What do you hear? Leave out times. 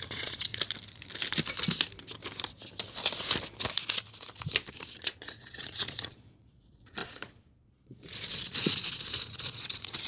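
Clear plastic wrapping and a plastic packaging tray crinkling and rustling in irregular bursts as a model airliner is unwrapped by hand, with a couple of short pauses in between.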